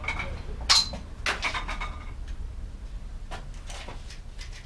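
Metal clinks and knocks from tools and parts being handled at a bicycle's rear wheel. The loudest comes about half a second in, with a brief metallic ring, and softer taps follow near the end.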